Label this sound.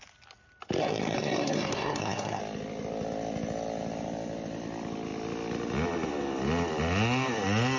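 chainsaw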